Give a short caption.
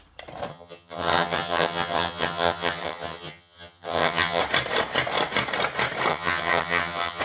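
A hand-pulled cord food chopper mincing onion, its blades spinning with a rapid rasping rattle.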